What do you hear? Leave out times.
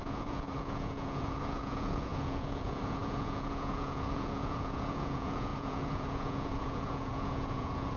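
Motorcycle running at a steady highway cruising speed, recorded from the bike itself, with road noise.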